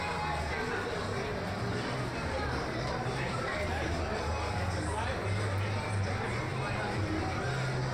Walking with binaural mics in a casino in Las Vegas
NV, USA, 5 July